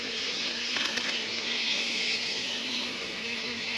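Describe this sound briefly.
Pressure washer running with a foam cannon, spraying foam onto a car: a steady hiss of spray over a constant motor-and-pump hum.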